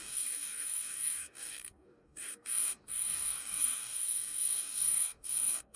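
Fishing reel's drag buzzing as a hooked tarpon pulls line off, in runs that stop and start several times.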